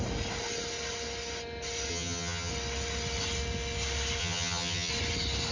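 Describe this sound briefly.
Combine harvester cutting wheat.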